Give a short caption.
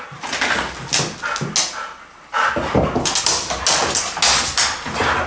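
A Hungarian vizsla and a pointer play-fighting, giving a quick run of short dog vocalisations.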